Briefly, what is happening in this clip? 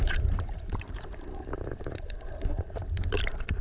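Water heard through a submerged camera: a muffled, steady low rumble with gurgling water movement and occasional sharp clicks.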